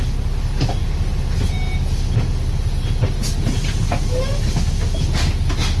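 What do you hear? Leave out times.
Diesel bus engine idling, heard from inside the double-decker's upper deck: a steady low hum, with a few light rattles and knocks from the bodywork.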